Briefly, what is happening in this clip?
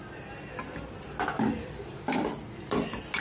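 Macaroni being stirred into a thick white sauce in a stainless steel pan with a spatula: irregular scrapes and knocks of the spatula against the pan.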